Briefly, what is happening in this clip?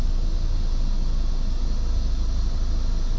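2004 Honda Accord EX idling, heard from inside the cabin as a steady low rumble, with a few brief swells of louder noise over it.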